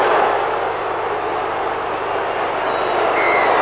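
Steady noise of a large stadium crowd, dipping a little in the middle and swelling again towards the end.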